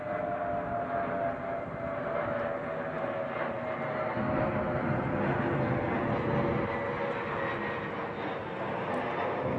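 Jet airliner flying overhead: a steady rush of engine noise with a thin whine that slowly falls in pitch as it passes.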